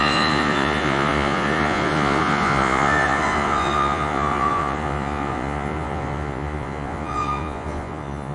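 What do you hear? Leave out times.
Link light rail train pulling away along the platform: its electric traction motors whine and its wheels rumble on the rails.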